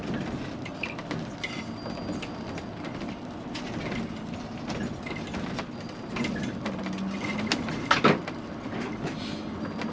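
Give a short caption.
A motorhome heard from inside the cab while driving slowly: a steady engine drone, with frequent rattles and creaks from the coach. One sharp knock.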